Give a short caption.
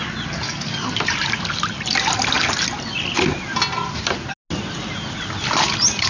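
Water dripping and sloshing as raw octopuses are handled and washed in a stainless steel bowl, with scattered small clicks and one sharp knock.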